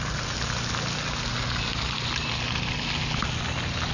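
Steady hiss of falling spray from a pond's aerating fountain splashing onto the water, with a few faint ticks partway through.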